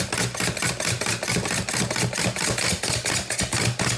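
Small food chopper's blades chopping onion chunks in its plastic bowl: a fast, continuous clatter of clicks as the pieces are hit and thrown against the walls.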